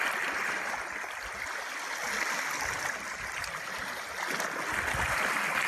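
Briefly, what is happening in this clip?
Underwater recording.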